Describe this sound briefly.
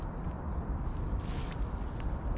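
Cats eating from shallow metal dishes: small licking and chewing clicks over a steady low rumble.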